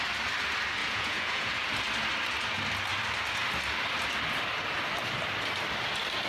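OO gauge model trains running on the layout: a steady whirring hiss of small motors and wheels on the track, with a slightly stronger low rumble a few seconds in.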